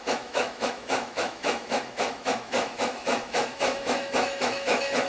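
Steam locomotive exhaust chuffing in a steady rhythm of about four chuffs a second, then the steam whistle starts blowing a sustained chord shortly before the end.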